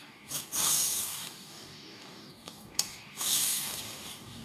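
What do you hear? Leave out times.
Hands rubbing and squeezing dry wheat flour and mashed boiled potato together in a steel bowl: a soft, gritty rustle in three bursts, with a few faint clicks between them.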